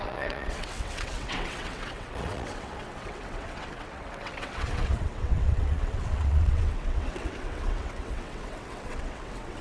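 Wind buffeting the microphone outdoors: a noisy rush with a loud low rumble between about four and a half and seven seconds in.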